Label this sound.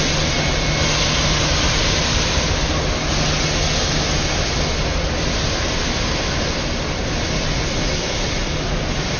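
steam locomotive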